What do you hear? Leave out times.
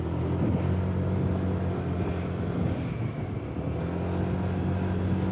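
Motor scooter engine running at a steady road speed, with wind rushing over the microphone.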